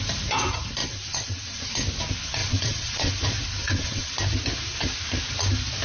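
Cooking chopsticks tapping and scraping on a metal pan as chopped bell pepper and scallions are stir-fried, with oil sizzling underneath. The sharp clicks come irregularly, about one or two a second, over a low steady hum.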